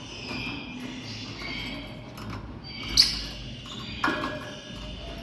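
Lovebird chirping over and over in short, high calls. A sharp clack about three seconds in, the loudest sound, and a smaller one about a second later come from the bird moving about on the wire cage.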